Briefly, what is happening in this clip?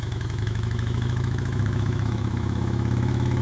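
Harley-Davidson Sportster 883's air-cooled V-twin engine running under way.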